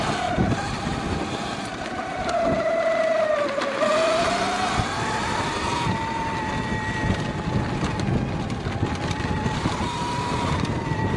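Sur Ron Light Bee X electric dirt bike's motor whining under load on a dirt trail climb. Its pitch sinks to a low point about three and a half seconds in and rises again as the bike slows and picks up speed. A steady rushing noise with scattered knocks from the rough ground sits underneath.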